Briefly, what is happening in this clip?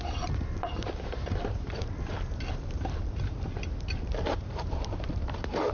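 Sliced raw potatoes scraped off a wooden board with a knife into a frying pan.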